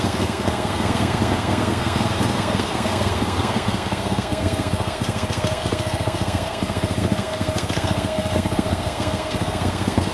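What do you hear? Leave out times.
Toyota Sports 800's air-cooled flat-twin engine idling steadily; the owner puts the now-stable idle down to warming up or to the new spark plugs.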